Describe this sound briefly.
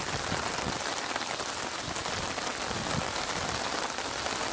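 Heavy rain falling steadily, a dense, even hiss of drops spattering on a wet surface.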